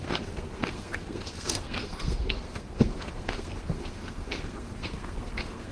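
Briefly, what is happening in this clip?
A person chewing a bite of crisp-breaded boneless chicken thigh close to the microphone: a run of small, faint crunches.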